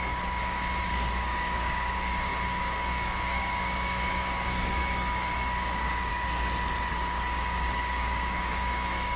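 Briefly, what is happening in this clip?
A plane's engine running steadily in flight, picked up by an onboard camera, a constant drone with a whine on top.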